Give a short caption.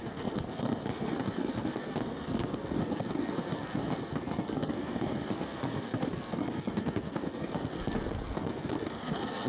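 Fireworks display: a dense, unbroken run of bangs, pops and crackles from shells bursting in quick succession.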